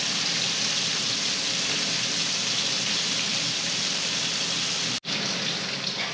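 Sheepshead fillets sizzling steadily as they pan-fry in a skillet. The sizzle cuts out for an instant about five seconds in, then carries on a little quieter.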